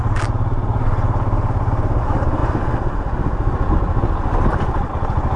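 Motorcycle engine running steadily while riding, with an even low throb. Two short clicks sound just after the start.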